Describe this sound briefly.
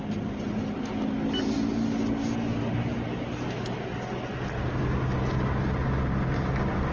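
Cabin noise of a 2016 Mazda 6 on the move.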